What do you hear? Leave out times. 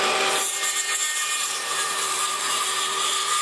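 DeWalt DCS391B 20-volt cordless circular saw spinning up with a rising whine.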